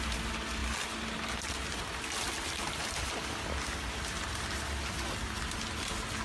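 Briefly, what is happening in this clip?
A steady machine hum with a constant low tone, with scattered short clicks and rustles of plastic packaging film being cut and handled while it is threaded into a vertical packing machine.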